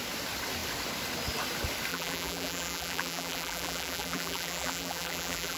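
Steady rush of flowing water from a small rocky stream channel beside the pool.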